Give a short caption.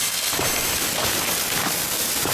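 Handheld sparkler burning.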